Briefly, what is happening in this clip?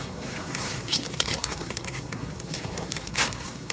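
Shallow muddy water splashing and sloshing as hands grab catfish among the grass, with a few sharper splashes over a steady low background.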